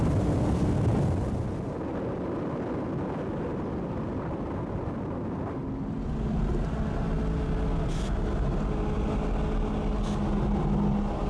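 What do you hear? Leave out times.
Supercar engine heard from onboard during an acceleration run.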